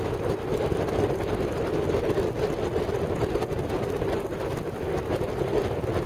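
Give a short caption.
Strong wind buffeting the camera microphone: a steady rushing rumble that flutters unevenly, over the wash of breaking surf.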